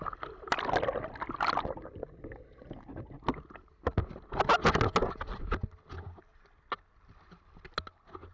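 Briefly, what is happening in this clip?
Water gurgling and rushing against a camera held underwater, with irregular knocks and bumps as the swimmer moves along a riverbed.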